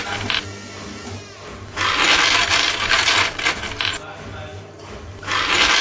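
Wrench turning the axle nut of a carpet polisher's transport wheel as it is tightened back on: three spells of about two seconds each of rapid metallic clicking and rattling, over a low steady hum.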